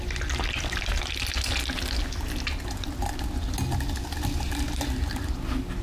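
Wet clay being centered by hand on a spinning potter's wheel: slippery squelching and splashing of slip under the hands, busiest about a half to two seconds in, over the steady hum of the electric wheel.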